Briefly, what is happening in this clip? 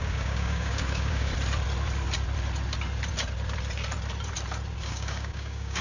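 Tractor engine running steadily while a tractor-mounted Kadıoğlu EKO sensor-arm under-row vineyard hoe works the soil, with frequent sharp clicks and rattles from the hoe and its linkage.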